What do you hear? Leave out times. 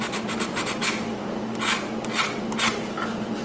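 Edge of a Kydex plastic holster being sanded by hand, short scratchy rasping strokes coming in bunches with short pauses between them, done slowly to round off a sharp corner.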